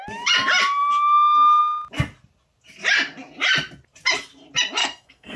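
Small dog barking repeatedly, about nine short, sharp barks. During the first two seconds a whistle-like tone rises and then holds under the first barks.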